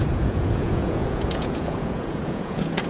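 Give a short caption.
Sea waves washing and splashing against a rocky shoreline, with wind buffeting the microphone as a steady low rumble.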